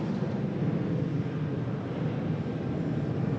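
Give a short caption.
Embraer ERJ-175 jet's two CF34 turbofan engines at climb power, a steady low rumble as the airliner climbs out after takeoff.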